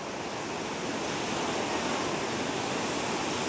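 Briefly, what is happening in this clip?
Ocean surf breaking and washing up the shore.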